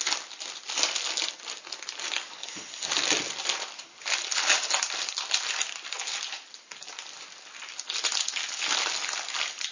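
Thick clear plastic wrapping crinkling and rustling in irregular bursts as it is cut open with scissors and pulled back off a large slab of beef.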